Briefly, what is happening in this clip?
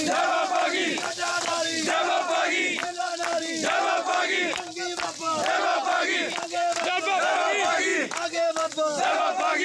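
A crowd of men loudly shouting a devotional chant together, with many voices overlapping and no pauses.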